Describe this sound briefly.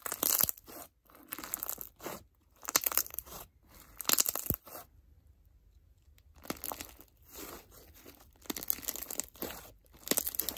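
Regina slime's Apple Tea clear crunch slime being squeezed and stretched by hand: a rapid, irregular run of crunching and crackling bursts as the crunchy clear base and trapped air give way.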